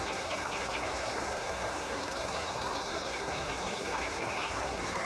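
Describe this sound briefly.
Water gurgling steadily, with small birds chirping in short repeated trills throughout.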